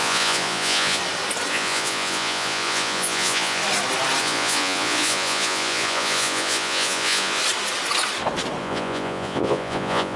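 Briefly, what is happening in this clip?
A metal putty knife spreading and scraping wood filler across a plywood door, in quick repeated scratchy strokes.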